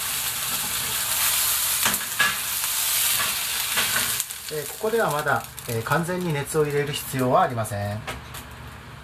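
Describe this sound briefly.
Food sizzling in hot oil in a frying pan, first seared chicken breast pieces and later sliced onions, with light clicks of a utensil against the pan.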